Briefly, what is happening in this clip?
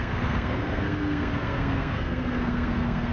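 2002 BMW E46 M3's straight-six engine, fitted with aftermarket headers, high-flow cats and a Dinan muffler, heard from inside the cabin while lapping a track. The engine note climbs under acceleration and drops back several times as the car shifts and brakes for corners, over steady wind and tyre noise.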